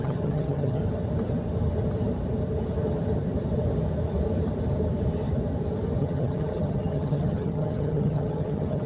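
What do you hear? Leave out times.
Steady low rumble of tyres and engine heard from inside a vehicle cruising along a motorway, with a faint steady high whine above it.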